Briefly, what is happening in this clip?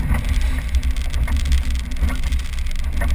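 Steady low rumble of an inflatable boat under way: wind buffeting the bow-mounted microphone together with the boat's engine, with occasional short gusts.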